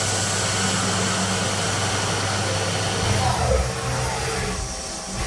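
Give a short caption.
CNC lathe spindle running while a turning tool cuts a metal bar.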